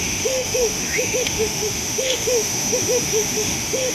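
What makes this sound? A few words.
animal call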